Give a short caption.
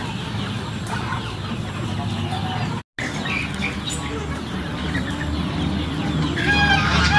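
Farmyard fowl calling.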